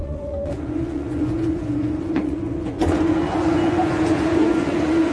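Steady hum of a stopped ERL electric airport train at the station, a low drone with a rumble beneath it, which grows louder and fuller about two and a half seconds in.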